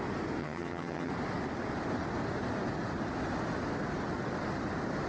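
Fast-flowing water rushing with great force, a loud, steady roar.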